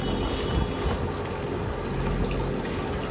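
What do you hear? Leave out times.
A steady low machine hum with running water.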